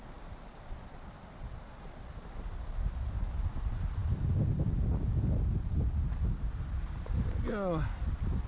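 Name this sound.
wind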